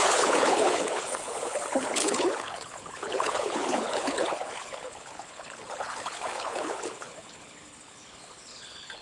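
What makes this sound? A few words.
stream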